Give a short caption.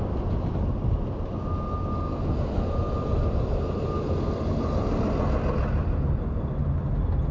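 Steady wind and road rumble on the microphone of a moving electric scooter.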